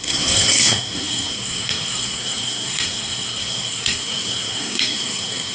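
Diamond painting drill pen pressing resin drills onto the sticky canvas, a sharp click about once a second. A brief plastic rustle comes near the start as the protective cover film is lifted.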